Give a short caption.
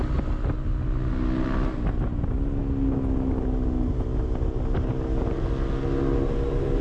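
Honda Grom mini motorcycles' small single-cylinder engines running past in a string, their engine notes rising and falling with the throttle through the bends, over heavy wind noise on the microphone.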